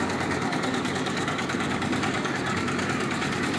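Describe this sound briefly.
Concrete mixer's engine running steadily.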